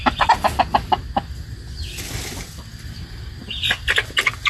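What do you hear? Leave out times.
Several chickens clucking in runs of short, quick calls.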